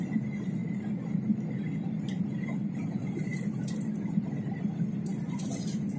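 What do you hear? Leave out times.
Steady cabin noise of a jet airliner on approach: an even low rumble of engines and airflow with a faint steady high whine above it. Scattered light clicks and rattles come through now and then.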